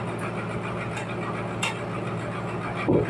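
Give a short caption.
Steady low hum of sawmill machinery running.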